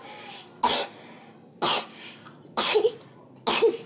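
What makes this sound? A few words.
cough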